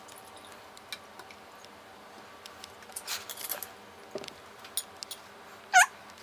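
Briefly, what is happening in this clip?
Wine glasses and a wine bottle being handled on a table: light clicks and clinks of glass.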